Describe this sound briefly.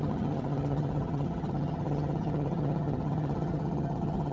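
Cabin noise of a VinLine trolleybus under way.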